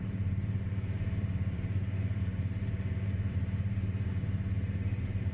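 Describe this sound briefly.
Steady drone of a tractor engine under load pulling a John Deere pull-type combine, with the combine's pickup header and threshing machinery running as barley swath feeds in. The hum holds an even pitch throughout.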